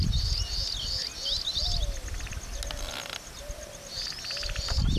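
Birds chirping in short repeated high notes and small rising calls over a steady high-pitched insect trill. A low rumble sits under the start and swells again near the end, and there is one sharp click about two and a half seconds in.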